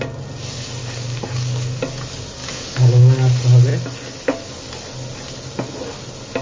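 A wooden spoon stirs and scrapes a paste of ground spices and onion frying in hot oil in a non-stick pan. The oil sizzles steadily, the spoon knocks against the pan now and then, and there is a louder stretch of scraping about two and a half seconds in.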